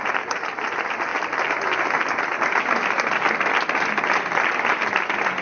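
A small crowd applauding steadily.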